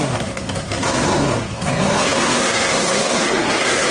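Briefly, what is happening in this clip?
Blown V8 of a first-generation Camaro drag car revved in quick repeated blips at the starting line.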